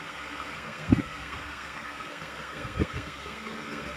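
Low, steady background noise with a faint hum, broken by two soft thumps, one about a second in and another near three seconds.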